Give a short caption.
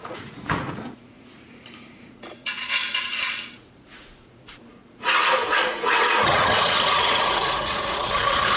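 Scattered knocks, clicks and cardboard rustles as a mower's box is cut open and its parts handled.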